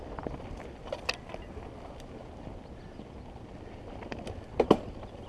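Mountain bike rolling over a dirt singletrack: tyre noise and rattling clicks from the bike, with a sharp knock a little over half a second in and a louder double knock about four and a half seconds in.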